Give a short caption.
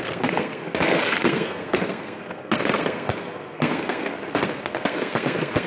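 Aerial fireworks going off in rapid succession: a dense, unbroken barrage of bangs and crackling bursts.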